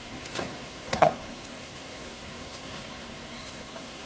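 Steady sizzling hiss of ground meat frying in a pot, with a light click and then a sharper knock just over a second in as a knife cuts a seasoning packet on a plastic cutting board.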